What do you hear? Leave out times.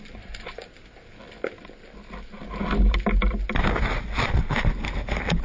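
Underwater water noise: bubbles and churning water come in uneven bursts with low rumble and scattered sharp clicks, as a freediver moves through the water, with quieter stretches between.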